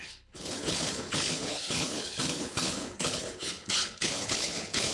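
Cordless impact driver hammering as it drives a screw down through a toilet floor adapter into the floor, starting about half a second in and pulsing with the trigger.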